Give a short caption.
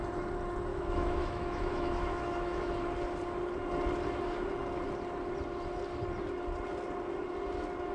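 Electric Bike Company Model E e-bike's motor whining steadily under throttle, one held tone that creeps slightly up in pitch, with wind rumbling on the microphone.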